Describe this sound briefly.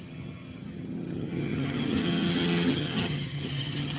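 Enduro dirt bike engines revving, the pitch climbing and dropping over and over as the riders open and close the throttle through the turns. The sound swells as a bike comes close and fades as it rides away.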